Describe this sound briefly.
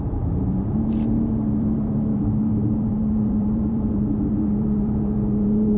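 Porsche 911 GT3 Touring's naturally aspirated flat-six running steadily at moderate revs under light throttle, with road noise underneath.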